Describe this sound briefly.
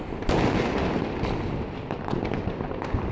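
Many fireworks and firecrackers going off around a city neighbourhood.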